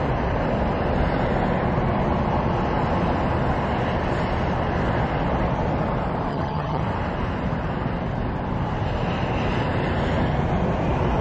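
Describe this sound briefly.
Steady road traffic noise with a low rumble, heard from inside a vehicle cab.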